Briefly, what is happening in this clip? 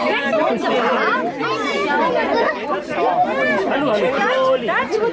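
Several people, children among them, talking over one another: steady overlapping chatter.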